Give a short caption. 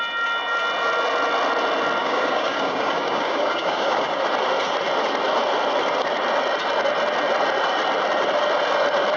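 Container freight train hauled by a diesel locomotive passing close by over a level crossing: a loud, steady rumble and rattle of the wagons rolling over the rails.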